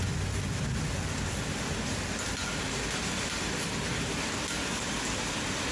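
Steady rain falling, with a few sharp drip taps of water landing close by. A low rumble at the start eases off within the first second.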